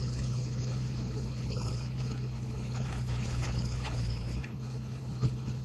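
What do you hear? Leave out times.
Backhoe loader's diesel engine running steadily under load while the backhoe digs soil.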